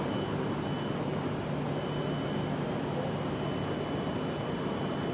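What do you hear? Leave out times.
Tohoku Shinkansen E5-series bullet train running along the platform: a steady rumble of rolling stock with a low hum and a faint high whine.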